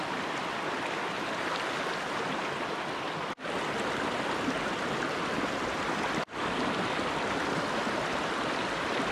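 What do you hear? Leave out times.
Shallow rocky creek running fast over stones and small cascades: a steady rush of water.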